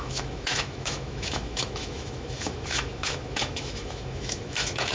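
A deck of tarot cards being shuffled by hand: irregular light snaps and taps of the cards, a sharp one about a second in and a quick cluster near the end.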